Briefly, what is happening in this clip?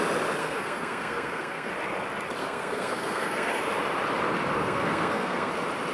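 Surf breaking and washing in around a wader, a steady rush that swells and fades with each wave.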